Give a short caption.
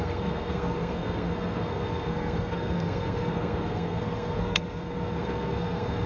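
Tractor engine idling with a steady hum. Over it come a few sharp metallic clicks and clanks as anhydrous hose couplers are fitted to the toolbar.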